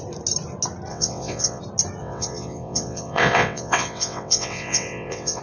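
Silicone spatula scraping and tapping inside a stainless-steel grinder jar, emptying out coarsely ground ginger, green chilli and garlic paste: a run of short scrapes and clicks, a few a second, with one louder knock about three seconds in.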